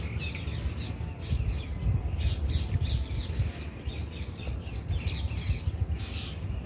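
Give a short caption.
Birds chirping and calling over insects in open country.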